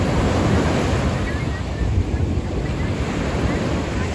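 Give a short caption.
Small waves breaking and washing up a sandy beach, the surf swelling and easing in a continuous rush, with wind rumbling on the microphone.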